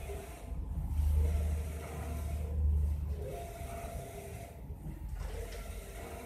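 Flora large-format inkjet printer at work: the print-head carriage runs back and forth across the media with a whirring pass about every two seconds and a brief pause at each turnaround, over a steady low hum.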